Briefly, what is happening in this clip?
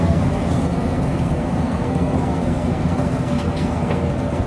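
Interior of an Irisbus Citelis 18 articulated city bus under way: the engine and drivetrain run with road noise.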